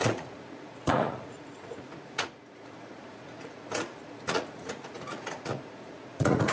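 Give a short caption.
Padlocks being unlocked and taken off the hasps of an aluminum diamond-plate truck toolbox: a string of sharp metallic clicks and clanks of keys, lock shackles and hasps against the aluminum.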